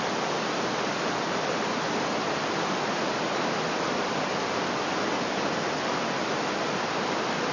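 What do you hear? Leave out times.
The Breitach, a fast Alpine river, rushing and churning in white-water rapids over boulders.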